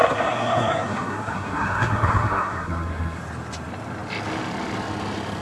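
Diesel engine of heavy farm equipment running, rising briefly about two seconds in as it is revved or put under load, then running steadily.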